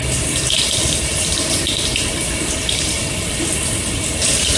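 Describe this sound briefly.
Cold tap water running faintly over a hot glass flask into a lab sink, cooling it.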